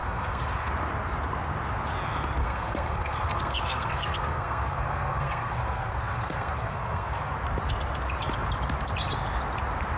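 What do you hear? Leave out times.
Tennis racket strikes during a doubles rally on a hard court.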